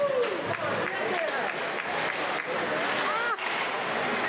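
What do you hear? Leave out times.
Ice hockey play heard from the stands of an indoor rink: a steady mix of spectators' chatter and shouts in the echoing hall, broken by scattered sharp knocks of sticks, puck and boards.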